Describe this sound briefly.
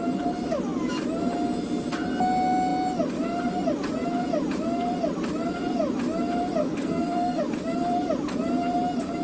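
Forging press working a red-hot stainless san mai billet.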